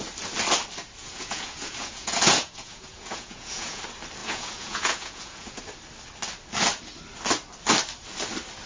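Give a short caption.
Bubble wrap, packing tape and cardboard being pulled and cut away from a large box: irregular bursts of crinkling, rustling and tearing.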